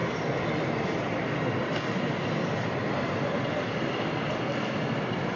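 OO gauge model train running, heard over the steady hubbub of a busy exhibition hall. Near the end a short pitched sound briefly rises above it.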